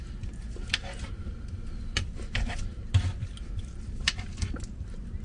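Knife and fork scraping and clicking against a plate while slicing grilled tri-tip, in scattered taps and scrapes.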